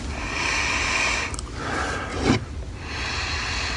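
A man sniffing the aroma of a freshly opened can of beer held at his nose: a few quiet, drawn-out breaths in and out through the nose.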